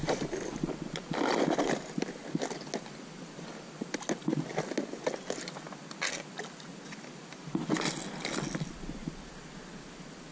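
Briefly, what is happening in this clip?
Rummaging in a plastic tackle box of fishing lures.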